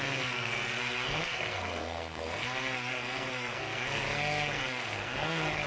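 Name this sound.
chainsaw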